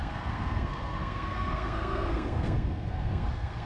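Motorcycle riding along at a steady pace: a faint engine hum whose pitch drifts slightly, under a steady rumble of wind on the microphone.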